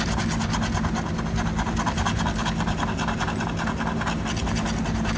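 Plastic stylus scratching the coating off an instant lottery scratch-off ticket in a quick, even run of short strokes, faint.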